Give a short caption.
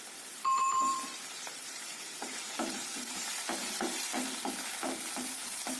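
Sliced onions and curry leaves sizzling in hot oil in a nonstick kadai.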